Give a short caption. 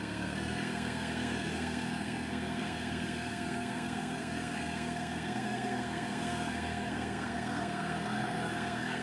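Kubota farm tractor's diesel engine running steadily under load as it plows a flooded rice paddy.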